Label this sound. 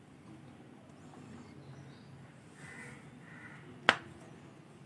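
click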